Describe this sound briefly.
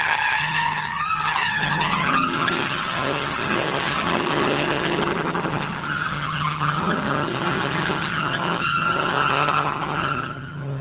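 A car spinning donuts on asphalt: its engine revs up and down in big sweeps while the tyres squeal and skid.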